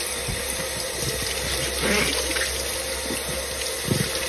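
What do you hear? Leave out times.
Kitchen faucet water running into a stainless-steel sink while dishes are rinsed by hand, with frequent sharp clinks and knocks of plastic and ceramic dishware against each other and the sink.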